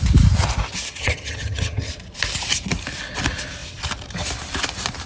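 Paper scratch-off lottery ticket being handled and shifted in the hands: faint rustling of the card with a few sharp light ticks, the sharpest about a second in and again a second later.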